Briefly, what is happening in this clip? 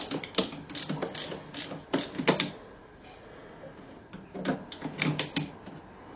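Irregular small metallic clicks and scrapes of a screwdriver and fingers working on the brass case and pointer mechanism of a pressure gauge being taken apart.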